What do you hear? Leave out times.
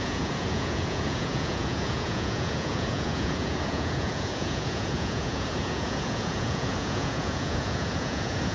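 Small waterfall pouring over rocks into a pool, a steady, even rush of white water heard close up.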